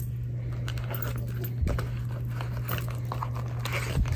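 Handling of the crochet work and leather bag piece: faint rustling and small clicks, with two soft low thumps about two and four seconds in, over a steady low hum.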